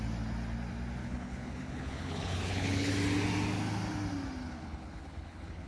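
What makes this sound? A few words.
car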